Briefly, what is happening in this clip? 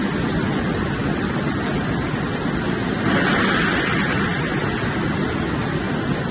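Poultry washing machine running on a slaughter line: a steady noise of machinery and spraying water.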